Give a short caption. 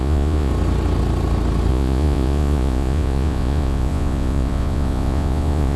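ATV engine idling with a fast, even low pulsing.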